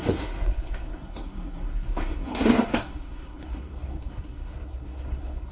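A small brush scrubbing dust out of an Acer Nitro AN515-54 laptop's cooling fans: light, irregular scratching and ticking, with a louder stretch of brushing about two seconds in, over a steady low hum.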